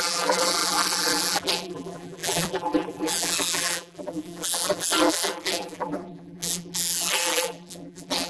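Cordless drill running in a series of short trigger bursts, driving screws into a pine frame. A steady mechanical noise fills the first second and a half before the bursts begin.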